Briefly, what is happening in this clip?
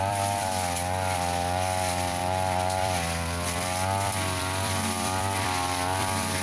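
Yasuka backpack brush cutter engine running hard, its pitch rising and falling again and again as the spinning cutter head is swung through grass and weeds.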